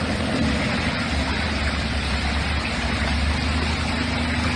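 Engine of a lifted Suzuki 4x4 running steadily at low revs, with no revving, over an even rush of stream water.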